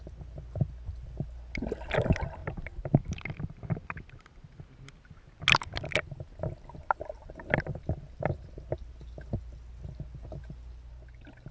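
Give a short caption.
Muffled water heard underwater in a swimming pool: low gurgling and sloshing with many scattered small knocks and clicks, and a few louder bursts of splashing.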